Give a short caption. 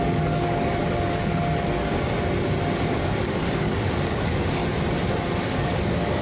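Steady rushing roar of a waterfall pouring into a pool.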